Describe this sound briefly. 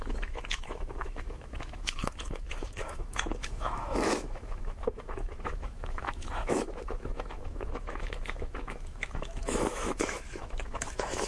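Close-miked eating of spicy noodles: wet chewing and slurping.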